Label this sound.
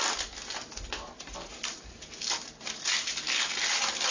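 card pack wrapper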